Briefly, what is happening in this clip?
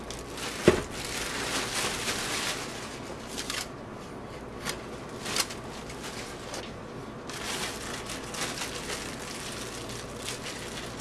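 Plastic wrapping crinkling and rustling while the plastic parts of a Hamilton Beach Big Mouth juice extractor are unpacked and handled, with irregular clicks and light knocks as pieces are set down and fitted together.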